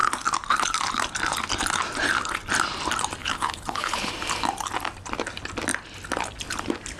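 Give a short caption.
Close-miked crunching and wet chewing of raw seafood sashimi, raw gizzard shad and raw abalone, with many sharp, irregular crunches.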